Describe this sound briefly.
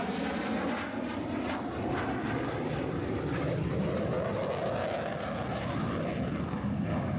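Military fighter jet flying low overhead.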